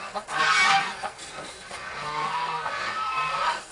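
Geese honking repeatedly, loudest about half a second in.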